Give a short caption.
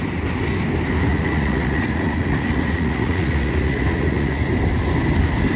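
Freight train cars rolling past close by: a steady, loud rumble and clatter of steel wheels on the rails, with a thin, steady high-pitched wheel squeal running through it.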